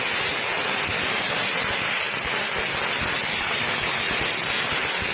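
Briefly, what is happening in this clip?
A long chain of small firecrackers (a ladi) going off one after another along the ground.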